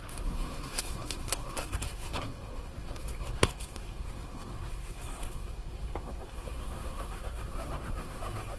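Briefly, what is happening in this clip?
Kraft cardstock rustling and scraping, with faint scattered taps, as hands press and slide box-card pieces into place over a steady low hum.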